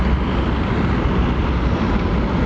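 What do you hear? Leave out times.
Street traffic.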